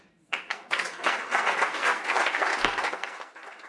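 Audience applauding. A first clap comes right at the start, the clapping breaks out about half a second in, is loudest for a couple of seconds, then thins.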